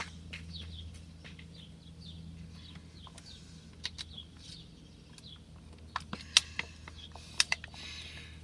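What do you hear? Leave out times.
Small birds chirping again and again in short, quick falling chirps, with a few sharp clicks or taps scattered through.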